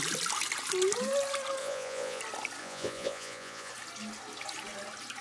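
Toilet flushing: water rushing and swirling as the bowl drains, loudest at first and fading. A short whine comes through partway.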